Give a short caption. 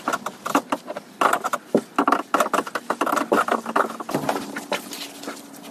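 Rustling and irregular light taps and knocks as cut fabric pieces and fusible interfacing are handled and pressed with an electric iron.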